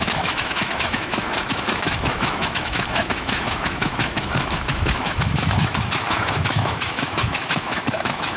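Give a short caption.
Welsh pony's hoofbeats at a trot, a steady rhythm of crisp footfalls on the arena footing.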